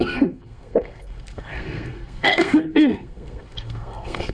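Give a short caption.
Close-up mouth sounds of a person slurping noodles and broth.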